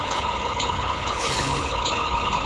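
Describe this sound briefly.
Radio-controlled Mercedes-Benz Arocs model semi-truck with trailers driving slowly.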